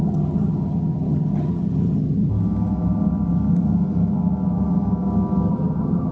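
Large gongs sounding together in a continuous gong bath: a dense, sustained wash of overlapping tones with a low throbbing pulse, the higher overtones swelling about halfway through.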